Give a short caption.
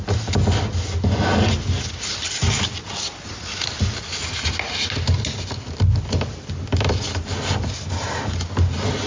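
Paper being folded and creased by hand into a paper airplane: irregular rustling and crinkling, with sharp scraping strokes as the folds are pressed flat.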